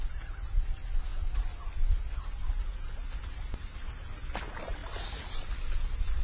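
Insects keep up a steady high-pitched buzz over a low wind rumble. There are a couple of brief splashes at the fishing lure, the loudest near the end.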